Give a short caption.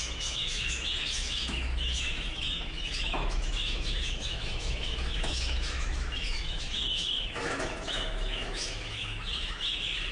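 Many budgerigars chattering and chirping steadily in their breeding cages, with occasional sharp clicks of the wire cages and feed dishes as food is put in.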